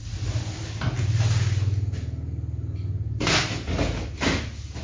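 Packaging being cut and torn open on a taped, plastic-wrapped cardboard carton: scraping and ripping of packing tape, with the loudest sharp rip about three and a half seconds in and a shorter one a second later. A steady low hum runs underneath.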